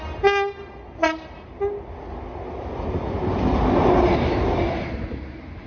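Class 97/3 diesel locomotive 97302 (a rebuilt Class 37 with an English Electric V12) sounding its two-tone horn in short toots alternating high and low, the last one faint. The locomotive then passes, its engine and wheels swelling to a peak about four seconds in and fading away.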